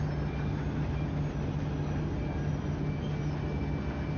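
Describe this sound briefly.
O&K bucket-wheel excavator's machinery running: a steady low mechanical hum with faint high metallic squeals now and then.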